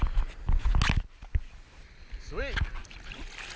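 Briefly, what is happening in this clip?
Seawater sloshing and splashing against a surfboard-mounted camera as the board is paddled, with many sharp knocks and a low rumble of water buffeting the microphone.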